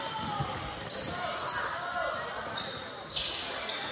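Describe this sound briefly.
A basketball bouncing on a hardwood gym floor during play, with voices calling out in the echoing gym.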